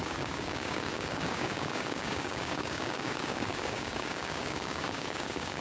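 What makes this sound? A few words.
rain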